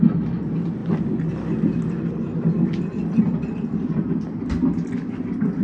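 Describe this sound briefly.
Steady low hum of room noise with scattered, irregular light clicks and knocks.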